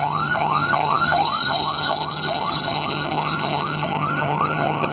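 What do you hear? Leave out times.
Emergency vehicle siren sounding in a fast yelp.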